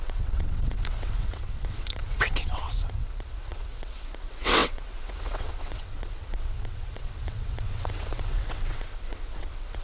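Wind rumbling on the microphone, with faint whispering and a short sharp hiss about halfway through.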